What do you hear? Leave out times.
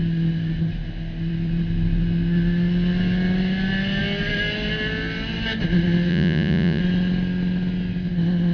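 Spec Racer Ford Gen 3 race car's four-cylinder engine running hard at racing speed, its note steady for long stretches.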